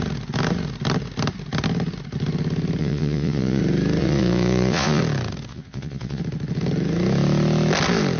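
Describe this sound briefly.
Ducati Hypermotard 950 SP's 937 cc Testastretta L-twin breathing through a full Austin Racing exhaust, at a steady fast idle on a cold start.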